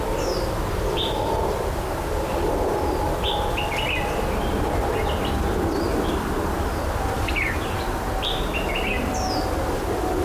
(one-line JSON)
{"title": "Hong Kong Trail Sec., Hong Kong - H017 Distance Post", "date": "2019-01-25 10:56:00", "description": "The seventeenth distance post in HK Trail, located at the east-west side of Pokfulam Village, with a pavilion nearby. You can listen to different kind of bird songs around.\n港島徑第十七個標距柱，位於薄扶林村東北面，附近有一涼亭。你可以聽到不同種類的鳥鳴。\n#Bird, #Cricket, #Bee, #Plane", "latitude": "22.26", "longitude": "114.14", "altitude": "230", "timezone": "Asia/Hong_Kong"}